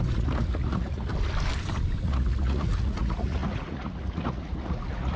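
Wind buffeting the microphone in a steady low rumble, with small waves lapping and slapping against the hull of a fishing kayak in irregular splashes.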